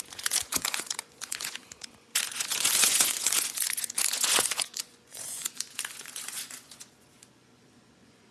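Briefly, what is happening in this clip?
Irregular bursts of crinkling and rustling from close handling.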